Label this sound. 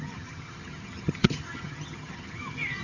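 football kick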